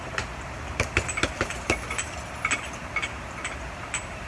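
Sharp knocks and clinks of strikes landing on a freestanding martial-arts training dummy: a quick cluster of about six between one and two seconds in, then scattered single hits, over a faint low rumble.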